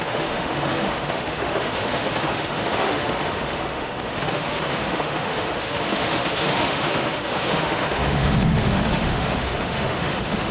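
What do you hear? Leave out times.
Heavy rain falling steadily during a thunderstorm.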